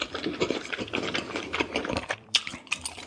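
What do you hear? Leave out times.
Close-miked eating of cold spicy mixed noodles with raw beef tartare: steady wet chewing, with a few short loud slurps.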